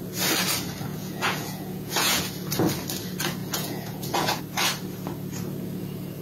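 Spatula scraping and spreading thick cake batter in a metal baking pan: a run of short, irregular scrapes and squishes, faint, over a steady low hum.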